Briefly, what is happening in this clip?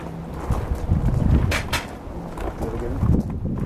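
Scattered knocks and clanks from hands and a metal bar working at a jacked-up boat trailer, over a steady low rumble of wind on the microphone.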